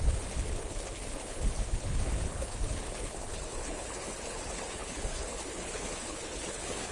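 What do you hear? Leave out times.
Small river running over rocks: a steady rush of flowing water.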